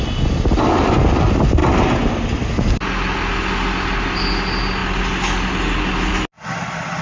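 Heavy construction machinery in three short clips: first an excavator tipping a bucketload of soil into a dump truck's bed, a loud noisy rush with knocks over the engines; then, after a cut, a Sakai road roller's diesel engine running steadily with a low hum; then, after a brief dropout, a SANY excavator's engine running more quietly.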